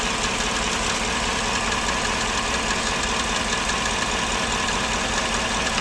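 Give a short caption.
2014 GMC truck's 5.3L V8 idling steadily with its number-one cylinder misfiring. That cylinder gets no spark at all, and a bad ignition coil is suspected.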